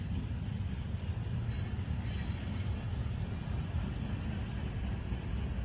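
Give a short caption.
Freight cars of a passing train rolling by: a steady, unbroken rumble of steel wheels on the rails.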